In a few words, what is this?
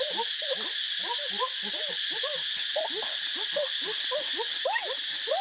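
animal chorus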